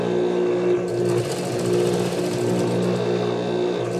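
Juki industrial sewing machine running and stitching fabric: a steady motor hum, with the needle's stitching noise coming in about a second in.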